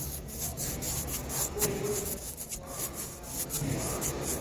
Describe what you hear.
Sound effects > Objects / House appliances
SPRTIndor-Samsung Galaxy Smartphone, MCU Billiards, Cue, Chalk Nicholas Judy TDC
Chalking a pool cue.
billiards, pool, Phone-recording, chalk, foley, cue